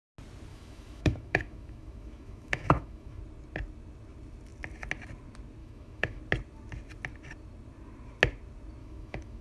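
A knife cutting a no-bake cheesecake into slices, with about a dozen sharp clicks and taps at irregular intervals as the blade is pressed down and lifted.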